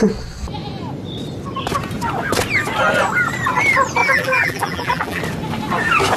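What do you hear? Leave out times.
Farmyard animal sounds: chickens clucking, with several short louder calls from a goat or fowl spread through the scene.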